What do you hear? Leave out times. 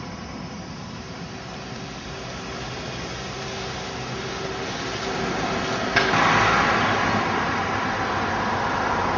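Road traffic: a steady engine hum.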